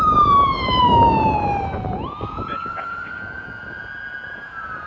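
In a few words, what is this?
siren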